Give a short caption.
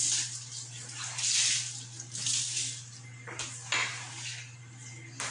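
Tap water running into a sink while a clear refrigerator shelf is rinsed and scrubbed by hand, with knocks of the shelf against the sink.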